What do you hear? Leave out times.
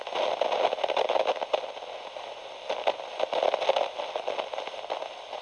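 Crackling static, thin and mid-range.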